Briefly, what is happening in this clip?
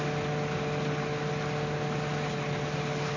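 Engine-driven threshing machine running steadily as dried Job's tears stalks are fed into it: a constant machine hum with a steady whine.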